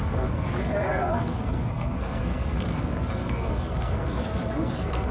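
Outdoor street ambience: a steady low rumble of wind and passing traffic while walking, with a short wavering call about half a second in and a fainter one near the end.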